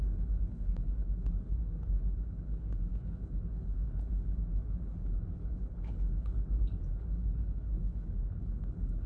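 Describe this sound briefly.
Close-miked wet food sounds from a wooden spoon working through chunks of beef in thick coconut-milk sauce in a metal pot, over a steady low rumble.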